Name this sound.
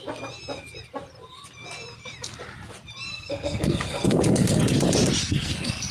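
pigeon wings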